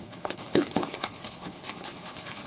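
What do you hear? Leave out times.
Boar-bristle shaving brush (Semogue 2000) swirling and tapping through shaving soap lather in a bowl: a faint, wet crackling swish made of many small clicks.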